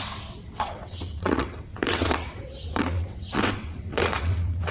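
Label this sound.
chalk chewing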